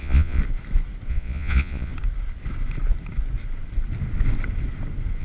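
Wind rumbling and buffeting on a head-mounted camera's microphone while skiing, with the scrape and chatter of skis (2013 Blizzard Bonafide) running over choppy, tracked-up snow and a few sharp clatters.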